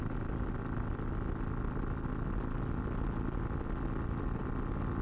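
Harley-Davidson Iron 883 Sportster's air-cooled 883 cc V-twin running steadily at highway cruising speed through a Two Brothers Racing Comp S stainless 2-into-1 exhaust.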